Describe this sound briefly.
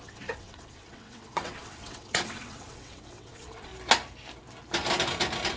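Goat stew simmering and bubbling in a wok, with a metal ladle clinking and scraping against the pan as it is stirred.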